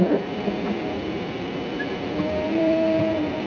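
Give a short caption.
Heavy diesel engine running steadily at low revs, a constant hum with a buzzing edge.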